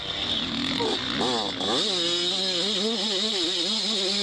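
Yamaha YZ85 two-stroke motocross bike engine revving up sharply about a second in, then running at high revs with its pitch wavering up and down as the throttle is worked, over a loud steady rushing hiss.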